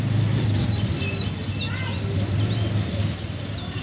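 Small birds chirping, a cluster of short high chirps a second or two in, over a low steady rumble that drops away a little after three seconds.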